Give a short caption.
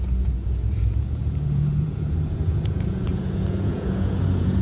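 Low road and engine rumble inside a moving car.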